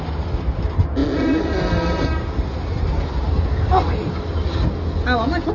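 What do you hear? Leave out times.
A steady low rumble.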